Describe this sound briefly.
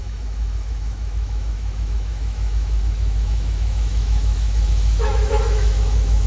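Low rumble of an approaching Norfolk Southern freight train's diesel locomotives, growing steadily louder as it nears.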